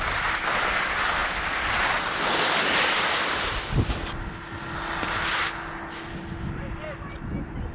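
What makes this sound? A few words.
snow scraping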